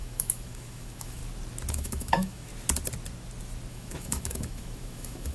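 Computer keyboard being typed on in quick bursts of key clicks: a command typed into a terminal. A low steady hum runs underneath.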